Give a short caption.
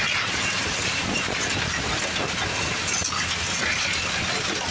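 Toyota 1NZ-FE inline-four engine running at a steady, low engine speed while the Lada VAZ 2105 drives, heard from inside the cabin, with road noise and many small rattles and clicks.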